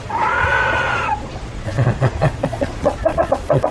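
A domestic animal's call, held for about a second near the start. It is followed in the second half by a quick run of short, sharp sounds, louder than the call.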